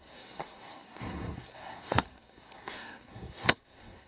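Footsteps crunching in snow on lake ice, with three sharp knocks, the loudest about two seconds in.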